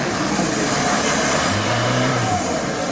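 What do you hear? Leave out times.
Off-road trial 4x4 special's engine revving as it crawls up over rocks.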